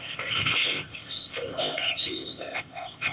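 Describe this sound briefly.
A small hand tool scraping and digging into the hardened potting soil of a terracotta pot, with sharp clicks and scrapes.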